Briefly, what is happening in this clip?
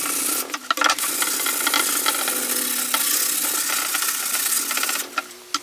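Sanding of old, weathered, cracked wood.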